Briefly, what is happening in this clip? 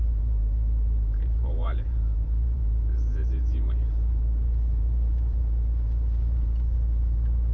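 Inside the cab of a Scania S500 truck on the move.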